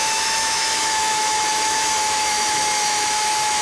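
Handheld electric drill running at full speed, boring into wood: a steady high whine with hiss over it that sags slightly in pitch near the end.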